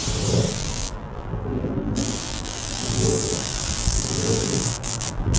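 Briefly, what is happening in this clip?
Airless paint spray gun hissing as paint is sprayed, in about four bursts as the trigger is pulled and released, with short breaks between.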